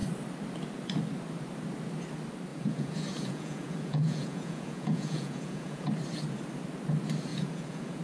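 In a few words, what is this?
knife sharpener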